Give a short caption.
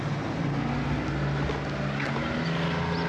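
Steady low engine drone from a distant motor, its pitch wavering slightly.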